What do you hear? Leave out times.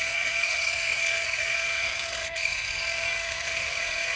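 Cordless Flex angle grinder with a sanding disc running steadily against pin oak, smoothing the base of a carving block: a continuous high whine.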